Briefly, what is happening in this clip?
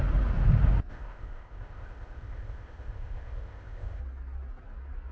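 City road traffic: cars driving past with engine rumble and tyre noise.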